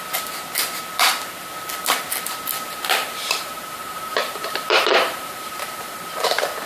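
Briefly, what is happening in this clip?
Scissors cutting a strip of taped cardboard: a series of irregular sharp snips and clicks.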